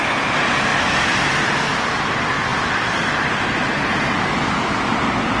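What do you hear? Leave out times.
Steady road traffic noise from cars driving along a nearby multi-lane road.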